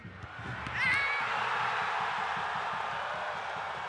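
Football stadium crowd cheering a goal: the roar swells about a second in, with a brief high call rising above it as it peaks, then holds and slowly eases toward the end.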